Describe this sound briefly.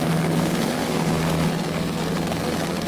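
Cabin noise of a Cessna 152 in flight: its four-cylinder Lycoming engine and propeller droning steadily under a broad rush of wind.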